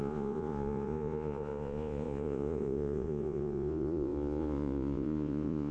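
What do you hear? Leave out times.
Racing motorcycle engine running hard at high revs, its pitch climbing slowly, falling away and climbing again.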